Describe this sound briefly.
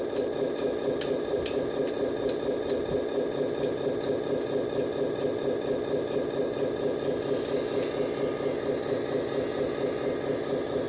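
Diesel engine sound from the scale RC Mercedes-Benz Arocs dump truck's sound unit, idling with an even pulse.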